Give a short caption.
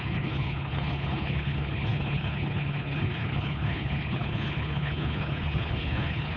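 Steady engine and road noise of a car driving in city traffic.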